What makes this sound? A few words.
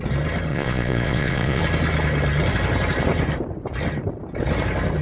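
truck engine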